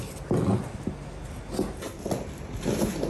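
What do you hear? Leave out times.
Knife slicing red onion on a cutting board.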